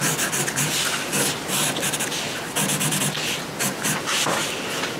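Pencil lead scratching across drawing paper in a series of short strokes with brief pauses between them.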